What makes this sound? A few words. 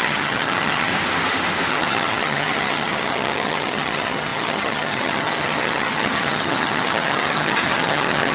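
model train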